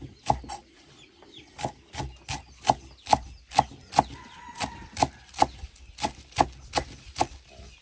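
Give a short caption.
Chickens calling.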